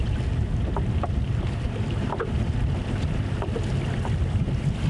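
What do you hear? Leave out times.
A small fishing boat's motor running steadily.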